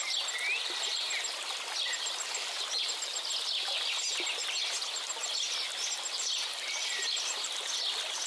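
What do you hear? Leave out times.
Outdoor ambience of small waves lapping at the water's edge, with birds chirping and twittering throughout.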